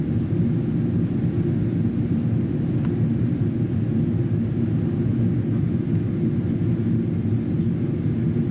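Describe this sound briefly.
Steady roar of engines and airflow heard inside the cabin of a Boeing 777-200ER during its descent on approach, deep and even throughout.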